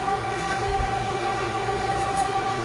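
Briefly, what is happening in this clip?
Steady machine hum, one clear tone with overtones, from running shop machinery, with a couple of faint clicks as a threaded plug is turned by hand.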